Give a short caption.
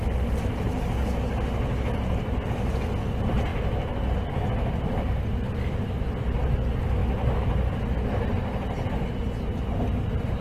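Running noise heard inside the passenger cabin of a Hakutaka limited express electric train travelling at speed: a steady low rumble that does not change.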